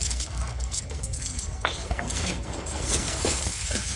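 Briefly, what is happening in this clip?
Black-and-white dairy cows eating grass from a concrete feed trough: scattered soft rustling and crunching of fodder as they chew, over a low steady rumble.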